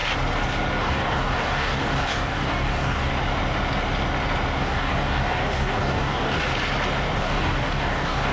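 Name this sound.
truck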